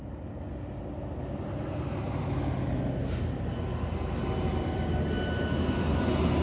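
Jet noise from a B-52H Stratofortress's eight TF33 turbofan engines at takeoff power as it climbs out, a deep rumble growing steadily louder toward the end, mixed with heavy trucks driving past on the highway.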